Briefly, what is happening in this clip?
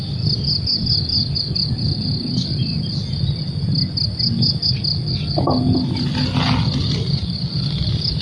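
Insects trilling in a high, pulsing chorus that keeps going throughout.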